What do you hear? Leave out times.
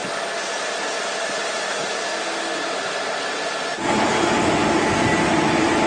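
Steady whirring machine noise of a lathe running in a machine shop.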